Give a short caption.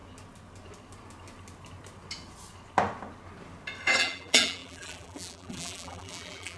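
Cutlery clinking and scraping on a plate.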